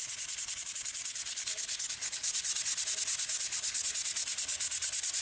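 Sandpaper rubbed by hand over cured epoxy wood filler on a wooden window sash, in quick, even back-and-forth strokes of about eight a second. The scratchy hiss stops abruptly at the very end.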